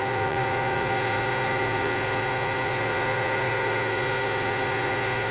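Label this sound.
goal horn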